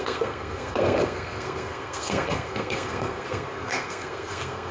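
A metal spoon knocking and clinking against steel dishes and spice containers as spices are spooned out, with one louder knock about a second in and a few lighter clinks after.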